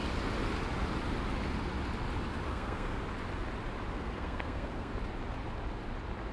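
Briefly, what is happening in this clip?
Steady rain mixed with the hiss of tyres on a wet street.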